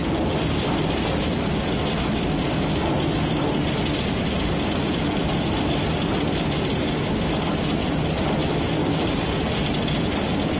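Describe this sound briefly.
Shaftless threshing machine running steadily, with straw tumbling and beating inside its wire-cage drum under a continuous mechanical drone.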